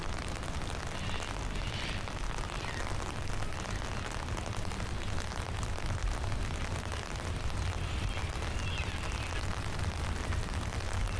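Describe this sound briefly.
Rain falling steadily.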